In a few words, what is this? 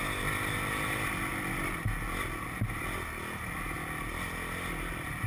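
dirt bike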